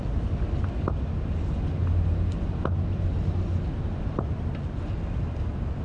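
Steady low wind rumble on the microphone, with three sharp knocks spaced a second or two apart.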